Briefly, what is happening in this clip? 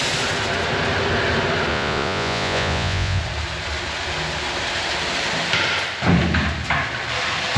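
Dry peas pouring from a hopper onto the steel sheets of a home-built pea cleaner, a loud hiss of seed on metal over the steady rush of the cleaner's fan.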